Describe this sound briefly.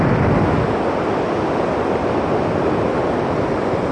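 Sea surf washing steadily onto a sandy beach, with wind on the microphone. The sound grows louder.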